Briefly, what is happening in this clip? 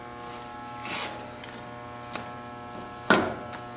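Footsteps and camera-handling noise.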